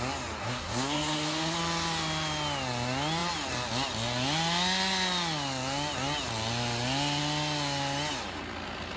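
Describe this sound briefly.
Chainsaw cutting into the trunk of a large tree, its engine pitch dipping and recovering as the chain bogs in the wood.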